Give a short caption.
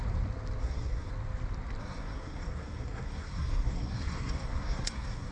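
Wind buffeting the microphone in a gusting low rumble, over the hiss of small waves washing against rocks.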